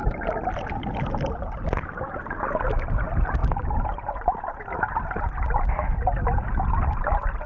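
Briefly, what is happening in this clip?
Rushing creek water heard through a camera microphone held underwater in a shallow riffle: a loud, muffled gurgling rumble.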